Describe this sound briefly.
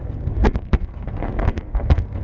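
Fireworks finale barrage.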